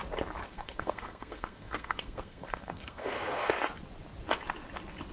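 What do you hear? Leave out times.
Close-miked eating of cold spicy kimchi noodles.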